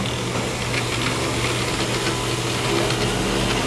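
N-scale model diesel locomotive running slowly through turnouts: a faint motor hum with light, irregular ticking of the small wheels over the rails.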